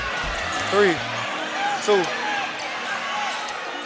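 Game sound from an arena basketball broadcast: a basketball dribbled on a hardwood court, with voices calling out briefly over steady background crowd noise.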